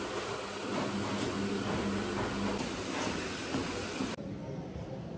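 Treadmill running: a steady motor hum under the noise of the moving belt. The sound turns duller about four seconds in.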